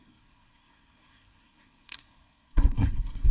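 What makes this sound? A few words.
handling noise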